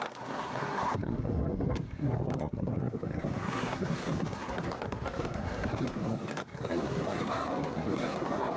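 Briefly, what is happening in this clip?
Skateboard wheels rolling on concrete, with many sharp clacks of the board popping, hitting ledges and landing tricks.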